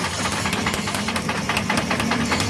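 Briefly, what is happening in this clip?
Mechanical power hammer running with a rapid, steady train of heavy knocking blows as it forges a red-hot axe head.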